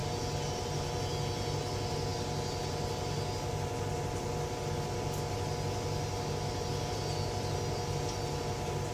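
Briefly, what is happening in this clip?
Electrolux EWT705WN washing machine spinning, heard from inside the drum: a steady low motor hum.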